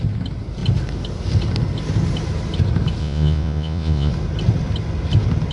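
Car heard from inside the cabin: a steady low engine and road rumble, with a faint, even ticking about two and a half times a second.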